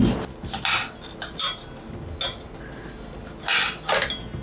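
A knife chopping boiled lemon on a ceramic plate: several sharp clicks of the blade hitting the plate at irregular intervals, after a soft thump at the start.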